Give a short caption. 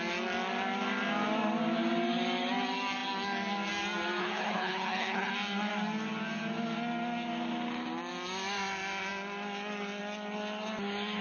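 Several VW Gol touring race cars' engines running hard together, their notes overlapping and repeatedly climbing and dropping in pitch as they rev up through the gears and back off.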